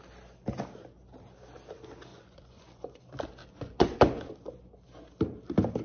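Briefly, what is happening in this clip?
Empty cardboard box being handled and set down on a hardwood floor: a series of dull thuds and taps.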